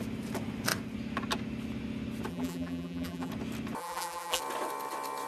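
Scattered metallic clicks and clinks as a battery cable terminal clamp is handled and worked off the battery post, over a steady mechanical hum that changes abruptly to a higher-pitched hum about three and a half seconds in.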